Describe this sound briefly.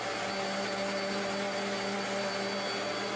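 DeWalt random orbital sander running steadily with 80-grit paper against the edge of a walnut board.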